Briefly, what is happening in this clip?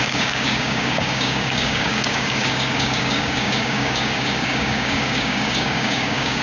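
Clear plastic protective wrap being handled and pulled off a smartphone.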